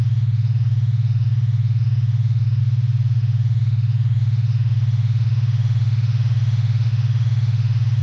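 A loud, steady low hum with a fast, even pulse that never changes, over a faint hiss.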